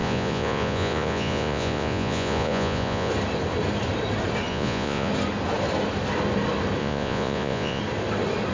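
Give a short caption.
Freight train of loaded tank cars rolling past close by: a steady rumble and clatter of steel wheels on the rails, with a few faint, short high squeaks from the wheels.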